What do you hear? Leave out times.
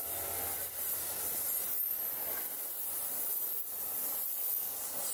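Amtrak passenger train passing close at speed.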